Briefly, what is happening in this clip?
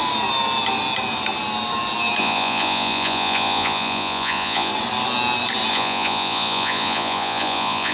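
Pulsed TIG welding arc on 316L stainless steel pipe with filler rod.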